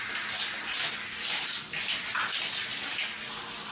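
Shower head spraying water over long hair and onto a tiled floor: a steady hiss with uneven splashing as the flow is moved about, and one sharper splash a little past halfway.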